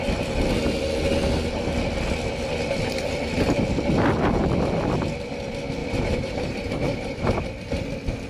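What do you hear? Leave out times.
Single-cylinder two-stroke engine of a Zündapp CS 50 moped with a 70 cc cylinder kit, running while the moped is ridden, heard from the handlebars.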